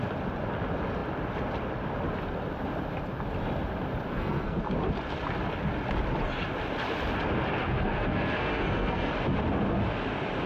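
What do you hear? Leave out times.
Breaking surf and water rushing around a sea kayak's hull as it is paddled in to the beach, with wind buffeting the microphone.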